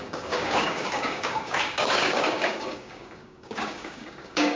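Clattering knocks of a metal hand cart and household items (a floor lamp, broom and dustpan) being moved and set down, with several sharp knocks in the first three seconds and quieter handling after.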